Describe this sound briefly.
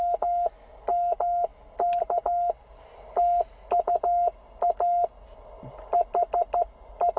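Morse code (CW) from a Penntek TR-45L HF transceiver: one steady mid-pitched tone keyed on and off in quick dits and dahs.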